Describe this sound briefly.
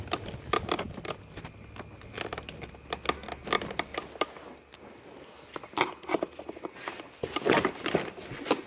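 Scattered plastic clicks, scrapes and light rattles of a trim tool prying at the wiring connectors of the door latch and lock actuator inside a 2002 Jeep Liberty's door.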